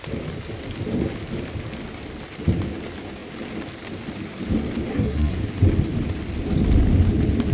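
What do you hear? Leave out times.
Thunder rumbling.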